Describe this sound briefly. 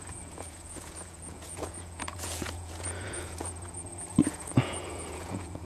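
Footsteps of a person walking through a food plot of oats and leafy turnip plants, with the crop brushing against the legs in irregular steps and rustles.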